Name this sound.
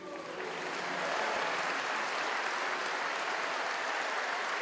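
applause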